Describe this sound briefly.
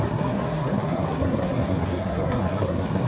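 Volvo truck's diesel engine idling, a steady low rumble heard inside the cab.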